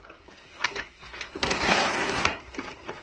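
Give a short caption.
Brown kraft-paper wrapping being slit with a small knife and torn open by hand, crackling and rustling in irregular bursts.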